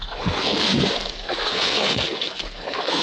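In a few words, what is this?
water splashing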